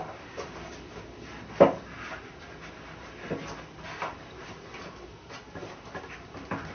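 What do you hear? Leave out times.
Scattered rustles of paper and light knocks as sheets and objects are handled and moved on a cluttered work table.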